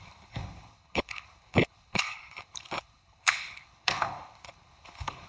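A series of about six sharp plastic clicks and knocks from a PEZ candy dispenser being handled and set down on a wooden desk, the loudest two near the middle.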